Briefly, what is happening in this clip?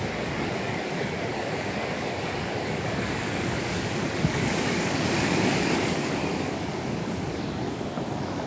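Ocean surf breaking and washing in over a beach of rounded cobbles.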